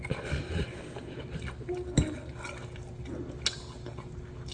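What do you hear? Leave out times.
Close-miked chewing of a mouthful of noodles, with a fork tapping against the plate.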